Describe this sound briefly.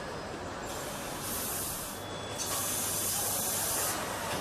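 Car assembly line machinery running: a steady mechanical rumble and clatter with several bursts of compressed-air hissing.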